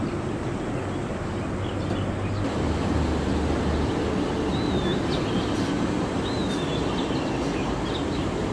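Outdoor rural ambience: a steady, even hiss of background noise, with a few short bird chirps about four and a half and six and a half seconds in.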